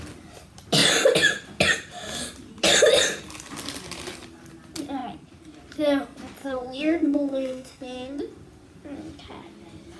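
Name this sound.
cough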